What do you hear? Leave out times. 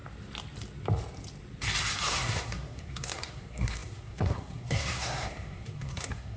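Silicone spatula stirring and scraping a thick sour cream and powdered sugar filling in a bowl: faint soft swishing strokes with a few light taps against the bowl.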